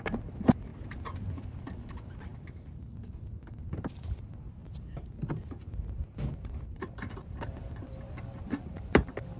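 Hard saddlebag of a 2020 Harley-Davidson Electra Glide being lifted and seated back onto its docking hardware: scattered clicks, knocks and rattles. There is a sharp knock about half a second in, and the loudest knock comes near the end.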